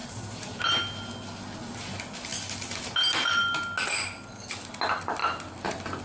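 Metal cookware clanking at a wok: one sharp ringing clink about a second in, then a run of clinks and knocks from about three seconds in, as a wooden spatula goes into the pan near the end.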